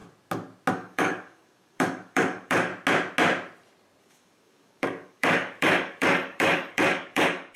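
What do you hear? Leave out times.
Small hammer driving a one-inch brad nail into the corner of a pine box frame: a few light tapping blows.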